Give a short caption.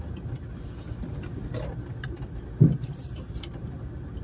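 Car driving slowly on a rough dirt mountain track: a steady low rumble with light rattling and a few louder knocks.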